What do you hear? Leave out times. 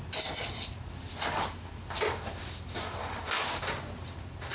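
Scattered clinks, knocks and rustles of tools and parts being handled at a workbench, at uneven intervals over a steady low hum.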